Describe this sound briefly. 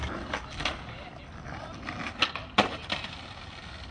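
Skateboards on asphalt doing flatground tricks: sharp clacks of tails popping and boards landing, at irregular intervals, with wheels rolling between them.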